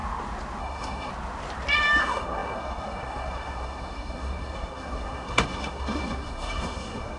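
A domestic cat meows once, about two seconds in: a single short call with a slight rise and fall in pitch. A sharp click follows about five and a half seconds in.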